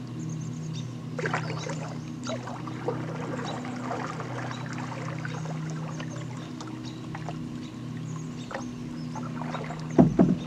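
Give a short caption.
Canoe paddling: the paddle swishes and splashes through the water in several bursts of strokes.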